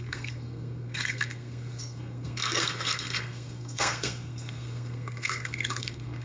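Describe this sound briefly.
Wire whisk beating eggs in a glass mixing bowl.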